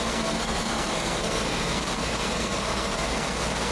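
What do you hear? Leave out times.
A diesel engine idling steadily, with a constant low hum.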